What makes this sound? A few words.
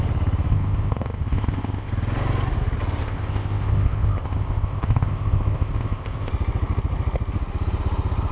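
motorcycle engine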